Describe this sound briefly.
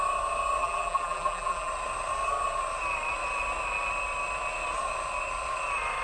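Radio-controlled Komatsu model excavator running: a steady high electric whine that dips and rises slightly in pitch as the arm moves and digs.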